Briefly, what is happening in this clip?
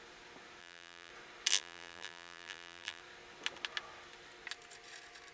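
Scattered light clicks and taps of hand tools on a workbench while a short length of square steel tube is measured with a tape measure and marked with a plastic speed square and marker.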